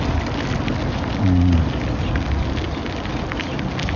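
Footsteps crunching on a fine gravel path at a steady walking pace, heard as a continuous crackle. A brief low voice sound comes about one and a half seconds in.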